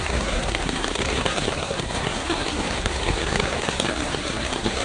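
Steady rainfall: an even hiss with a dense patter of drops.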